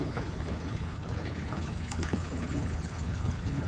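4x4 ute's engine running at low revs with a steady low rumble as the truck holds on a steep rock step, with a few faint clicks and knocks about two seconds in.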